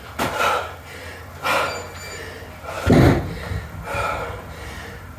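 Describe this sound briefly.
Plate-loaded dumbbells thudding onto a rubber floor mat several times.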